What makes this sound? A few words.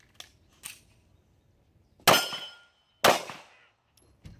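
handgun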